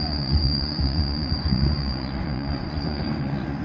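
Low rumble of a freight train moving away on the rails, with a thin, steady, high-pitched wheel squeal that fades out near the end.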